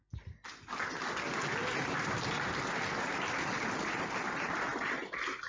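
Audience applauding: dense clapping that starts just under half a second in and dies away near the end.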